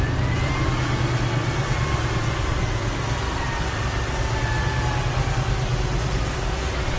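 Heavy diesel engine of a dump truck running steadily with a deep rumble, with faint high whining tones that slowly slide in pitch over it.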